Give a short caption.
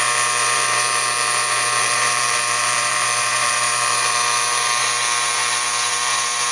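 Lionel No. 356 postwar operating freight station with its vibrator mechanism buzzing steadily as it drives the baggage carts around the platform track. The hum holds one even pitch throughout.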